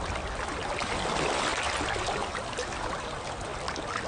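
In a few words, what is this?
noise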